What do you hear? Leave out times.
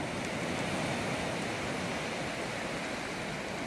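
Small surf waves washing onto a sandy beach.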